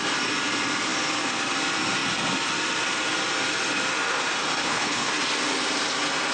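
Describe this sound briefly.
Xiaomi Mi robot vacuum running steadily on a hard laminate floor, a continuous whirr of its suction and brushes as it cleans.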